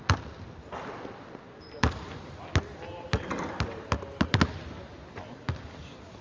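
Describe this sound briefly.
Basketballs bouncing on a hardwood gym floor.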